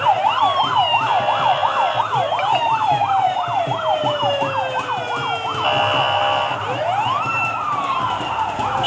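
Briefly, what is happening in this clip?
Several police and emergency-vehicle sirens sounding together, overlapping and out of step.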